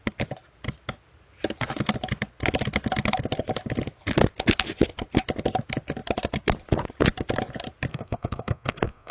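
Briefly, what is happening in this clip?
Typing on a computer keyboard: a run of quick, irregular key clicks with short pauses, a few keystrokes much louder than the rest.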